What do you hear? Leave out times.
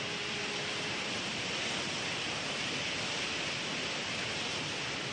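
Steady rushing wind noise from airflow over the onboard camera of an FPV flying-wing plane in flight, an even hiss at constant level throughout.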